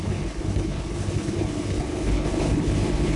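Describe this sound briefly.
Small motorboat's engine running at a steady low drone.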